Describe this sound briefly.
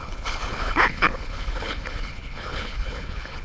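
Snowboard sliding and carving over packed snow, its edges scraping in surges, under a steady rumble of wind buffeting the camera microphone. A few sharp knocks come through.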